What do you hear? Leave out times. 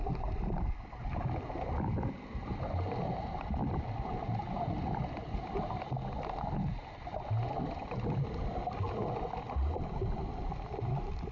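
Muffled water sloshing and gurgling picked up by a camera held underwater, an uneven low rumble.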